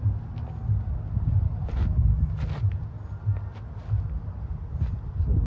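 A person stepping, shuffling and planting their feet on wood mulch, with a few short sharp scuffs, over a low uneven rumble.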